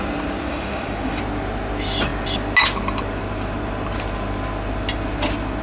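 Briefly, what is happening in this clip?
A metal ladle clinking against an aluminium saucepan and a small ceramic bowl while simmered food in broth is scooped out.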